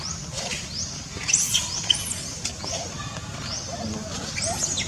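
Forest ambience: a high, short rising chirp repeats about twice a second over a steady low hum, with a few faint lower squeaks.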